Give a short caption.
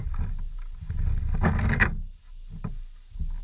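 Utility knife and gloved hands working on a dead snake on a vinyl cover.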